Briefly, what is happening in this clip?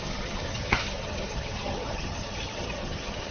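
Thick slab of pork belly sizzling steadily on a slotted griddle plate over a charcoal fire, with a handful of sharp pops scattered through.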